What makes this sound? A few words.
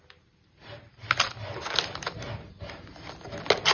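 plastic wrapper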